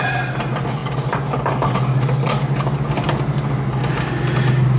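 Scattered light clicks and taps of pliers on copper ground wire as the wire is bent around a receptacle's ground terminal, over a steady low hum.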